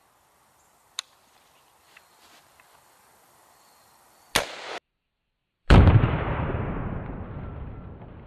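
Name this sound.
rifle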